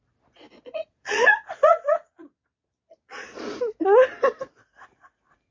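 A woman laughing in two bouts, one about half a second in and another just past the halfway point, breathy and wavering in pitch.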